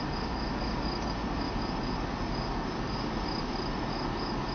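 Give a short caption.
Night insects chirping in a steady, rapid pulsing rhythm, high-pitched, over a constant low-pitched background noise.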